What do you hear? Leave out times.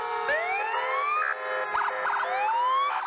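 Several fire engine and ambulance sirens wailing together as the vehicles pass. Long tones fall slowly and are pushed back up again and again.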